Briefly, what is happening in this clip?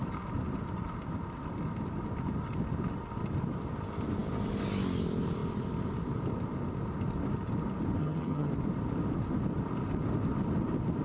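Steady wind buffeting and road rumble of a bicycle riding on pavement, heard through a handlebar-mounted camera in its housing.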